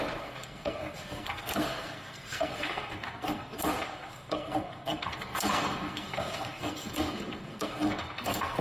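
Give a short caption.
Long hand file pushed across a hickory axe-handle blank held in a vise.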